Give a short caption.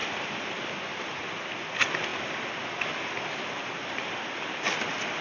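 Steady rushing noise of the waterfall.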